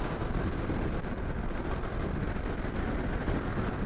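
KTM Duke 390 motorcycle at highway speed, accelerating to about 100 km/h: a steady rush of wind over the microphone, with the single-cylinder engine and tyre noise underneath.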